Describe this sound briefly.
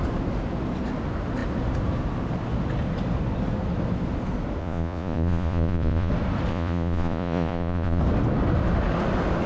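City street traffic.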